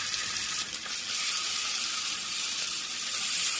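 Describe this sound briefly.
Masala-coated sardines frying in hot oil in a pan: a steady high sizzle.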